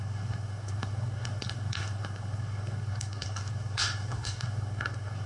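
Small sharp plastic clicks and snaps as a plastic opening pick pries at the Samsung Galaxy S2's plastic inner frame. The clicks are scattered, and the loudest comes about three and a half seconds in, over a steady low hum.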